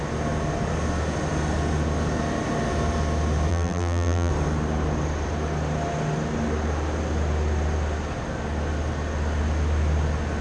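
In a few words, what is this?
machinery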